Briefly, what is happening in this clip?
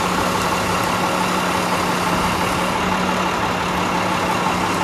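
Work truck's engine idling steadily with a constant hum, running the hydraulics of its truck-mounted knuckle-boom crane as it holds a stone marker in a sling.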